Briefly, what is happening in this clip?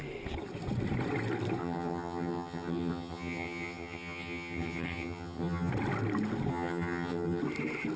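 Scuba regulator breathing underwater.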